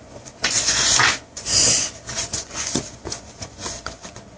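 Paper pages of a picture book rustling and flapping as they are turned, in several short, soft rustles.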